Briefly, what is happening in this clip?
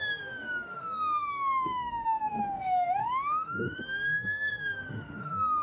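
Wailing siren of a Scania G480 heavy rescue fire truck on an emergency run.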